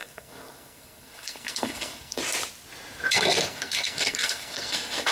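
Small gearbox parts of a Toro eFlex groomer drive being handled: scattered light metal clicks and clinks of gears and shafts, with some rubbing. There is a denser patch of rubbing and clicks about three seconds in, and a sharp click near the end.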